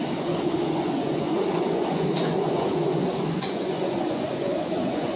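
A steady mechanical rumble with a low hum in it, and a few light clicks or clinks scattered through it.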